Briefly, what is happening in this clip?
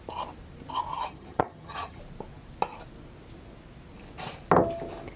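A metal spoon scraping and tapping against a bowl and a springform cake pan as a crumbly flour-and-nut base mixture is scraped out into the pan: an irregular scatter of light clinks and short scrapes.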